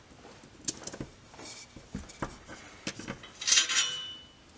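Small metal clinks and taps as a bolt and steel washers are fitted through a driveshaft carrier, then a louder burst of quick ratchet-wrench clicks a little past three seconds in.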